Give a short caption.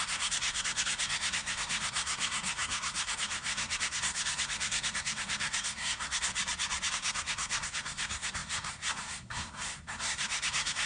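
A 2-inch paint brush scrubbing back and forth over an oiled canvas in rapid, even strokes, blending light paint into the dark.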